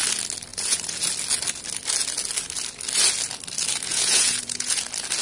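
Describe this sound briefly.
Clear plastic packaging bag crinkling almost continuously, in irregular crackles, as a hand squeezes and turns a bagged foam squishy toy.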